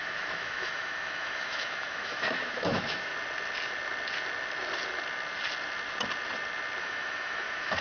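A car door is shut with a single thump about three seconds in, then a sharp click a few seconds later and a few lighter clicks near the end as the car's boot lid is unlatched and opened, over a steady hum.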